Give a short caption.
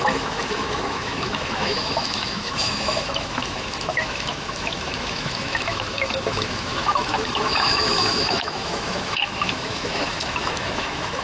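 Scuba diver breathing through a regulator underwater.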